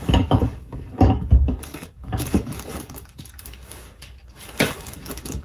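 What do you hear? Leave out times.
Irregular clinks, knocks and scrapes of hand tools and small metal parts being handled on a motorcycle engine case.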